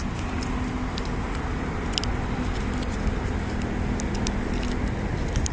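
Steady low mechanical rumble with a faint steady hum, like an engine running nearby, and a few faint sharp clicks scattered through it.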